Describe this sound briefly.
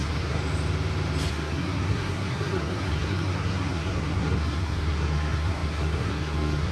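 Steady low drone of a standing diesel passenger train's engine running at idle, with a few faint brief ticks.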